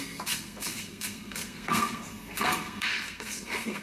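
Chef's knife chopping onion finely on a plastic cutting board: a series of irregular knocks of the blade against the board, roughly two a second.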